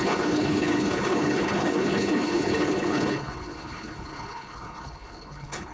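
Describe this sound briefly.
Wood lathe motor running steadily with a hum while a turned chisel handle spins in the chuck.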